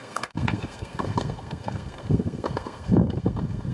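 A tennis ball being bounced on a hard court before a serve: a series of sharp taps at irregular spacing, with low rumbling thuds underneath.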